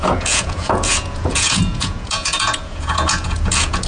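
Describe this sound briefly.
Metal clinks, clicks and knocks of a wrench and the brake caliper being handled as the tool is fitted to the rear caliper bracket bolt, some with a brief metallic ring.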